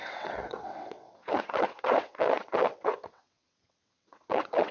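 A sip of whisky drawn from a tasting glass with a slurping hiss of air, followed by a run of short breathy mouth and breath sounds as the spirit is tasted, about three a second, then a pause and more near the end.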